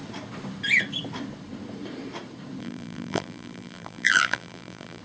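Two short, high-pitched chirps from a small pet parrot, about three seconds apart, with a few faint clicks between them.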